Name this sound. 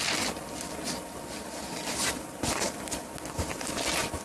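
rustling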